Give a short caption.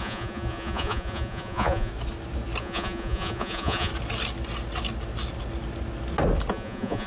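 Metal tools and hub parts clinking and knocking as the rear wheel hub and brake dust shield are fitted back on.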